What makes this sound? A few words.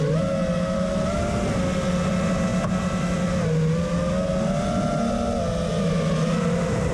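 quadcopter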